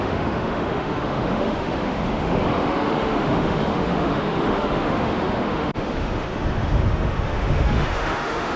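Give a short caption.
Ocean waves breaking and washing over a rocky reef shelf, a steady surging hiss of surf that swells and eases with each set.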